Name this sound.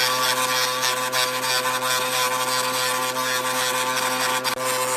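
table saw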